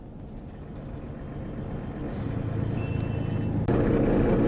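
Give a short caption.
Mercedes-Benz Citaro bus heard from inside the passenger saloon.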